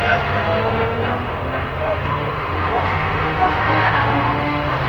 Derby, UK - british motorcycle grand prix 2006 ... motogp free practice 2 ...
british motorcycle grand prix 2006 ... motogp free practice 2 ... one point stereo to minidisk ... commentary ...
England, United Kingdom, 30 June 2006